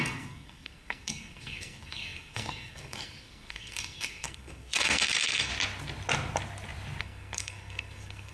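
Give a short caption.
Screwdriver and small metal parts clicking against a cutaway inline diesel fuel injection pump as its governor housing is unscrewed and taken apart.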